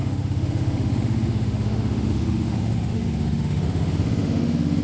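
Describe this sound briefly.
Small motorcycle engine idling steadily.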